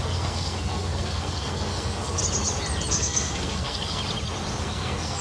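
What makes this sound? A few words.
songbird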